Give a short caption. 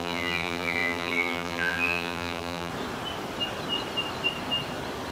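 Bird calls in forest.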